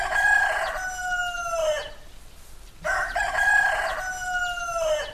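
Rooster crowing twice, each crow about two seconds long and dropping slightly in pitch at its end; the second begins about two and a half seconds in.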